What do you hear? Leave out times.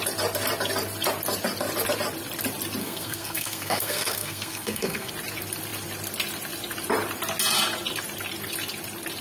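Eggs frying in oil in a karahi, with a steady sizzle, while a metal slotted spoon scrapes and stirs them into small scrambled pieces, knocking against the pan now and then.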